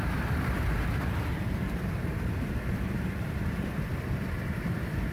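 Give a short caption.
Car driving along, heard from inside the cabin.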